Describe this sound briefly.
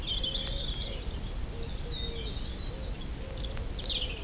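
Several songbirds singing and calling, a busy mix of short chirps, trills and quick rising and falling notes, over a steady low rumble.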